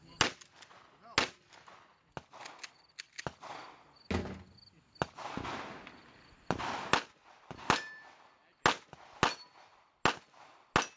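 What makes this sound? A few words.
gunshots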